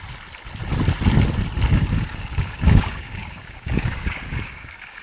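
Water sloshing and splashing, with irregular low thumps and surges that are loudest in the middle, the strongest just past two and a half seconds in.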